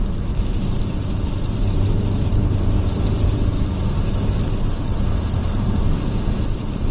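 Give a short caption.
Car engine and tyre noise heard from inside the cabin while driving uphill on a mountain road: a steady low engine hum over road rumble.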